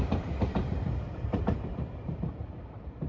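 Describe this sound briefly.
JR Shikoku 8000 series electric limited express passing at speed: a steady rumble with a rapid run of wheel clicks over the rail joints.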